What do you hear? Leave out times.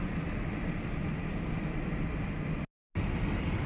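Car driving at road speed: steady engine and tyre noise.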